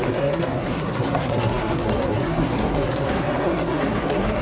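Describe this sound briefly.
Sonny's car wash tunnel machinery running, heard from inside the car as a loud, steady rushing noise. A thin hum keeps breaking off and coming back.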